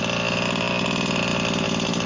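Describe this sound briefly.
The two-stroke gasoline engine of a Losi 5IVE-T 2.0 quarter-scale RC truck, running steadily at idle.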